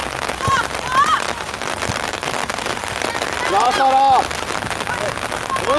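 High-pitched shouts and calls from young girls on and around a football pitch: brief calls near the start and about a second in, and a louder drawn-out shout about four seconds in. Underneath runs a steady outdoor noise with many faint crackling ticks.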